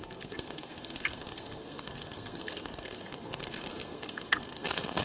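Whole spices (mustard seeds, curry leaves and a dried red chilli) sizzling in hot oil in a frying pan, with scattered small pops and crackles. A louder burst of noise comes near the end.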